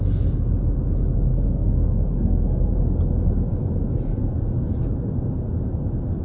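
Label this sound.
car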